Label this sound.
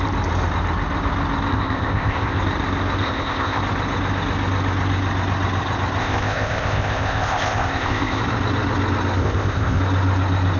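diesel engine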